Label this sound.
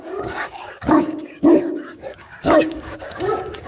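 dog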